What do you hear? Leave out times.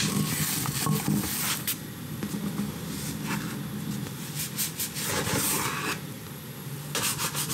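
Bun dough being handled on a wooden cutting board: irregular bursts of rubbing and scraping as it is cut into pieces with a knife and rolled into balls.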